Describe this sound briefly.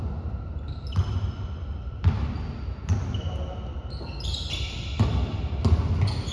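A basketball bouncing on a hardwood gym floor in irregular single bounces, each with a short echo off the hall.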